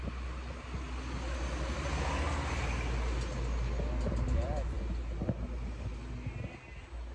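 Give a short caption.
Street traffic with a motor vehicle passing close by.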